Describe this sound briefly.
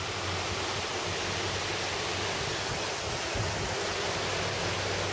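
Mountain torrent still running high and murky after a flood, rushing over a gravel and stone bed in a steady, even rush.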